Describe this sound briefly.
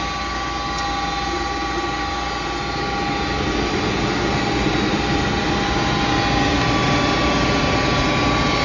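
Goodman 95% AFUE gas furnace running in heat mode: a steady whir of its motors and burners with a faint constant whine.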